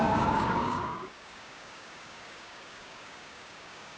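A falling high tone over a low rumble ends a little over a second in, leaving a steady faint hiss of white-noise static.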